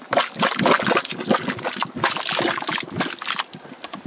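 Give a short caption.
Hot mudpot bubbling.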